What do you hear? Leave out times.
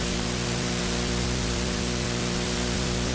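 Steady electrical hum with a constant hiss: a stack of unchanging low tones over even background noise, with nothing else happening.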